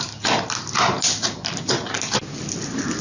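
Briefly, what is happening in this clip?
Hands pressing and squeezing slime, some of it studded with foam beads, giving wet crackling and popping clicks. The clicking comes in three busy stretches.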